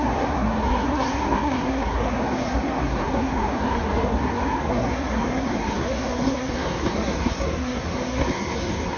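Muni light rail vehicle running through a subway tunnel, heard from inside the cab: a steady rumble of wheels on rail with a low hum that flickers on and off.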